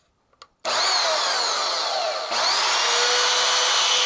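WEN portable band saw motor switched on about half a second in and running free with no material in the blade, its whine rising as it spins up. It dips briefly a little past halfway and speeds straight back up to a steady run.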